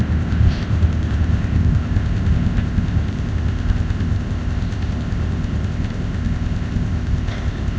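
Steady low mechanical hum of a running machine, with a couple of faint light clicks, one about a second in and one near the end.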